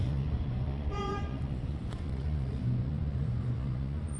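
A vehicle horn gives one short toot about a second in, over a steady low rumble.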